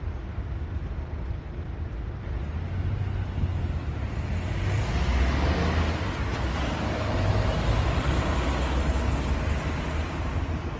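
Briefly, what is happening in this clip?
Wind buffeting the microphone in a steady low rumble.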